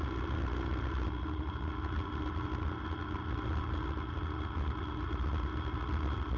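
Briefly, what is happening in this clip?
Yamaha motorcycle riding at a steady speed, picked up by a camera mounted low beside the front wheel: the engine runs with an even drone under road and wind noise.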